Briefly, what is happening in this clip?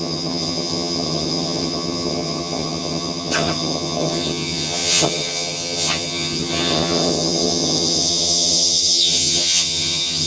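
Handheld gas torch flame hissing steadily as it heats a copper water pipe stub-out to remelt the leftover solder so it can be wiped off. There are a few brief clicks over the hiss.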